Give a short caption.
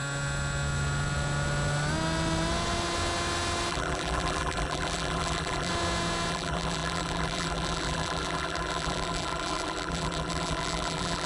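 Electric motor and propeller of an FX-61 Phantom flying wing, heard from the onboard camera.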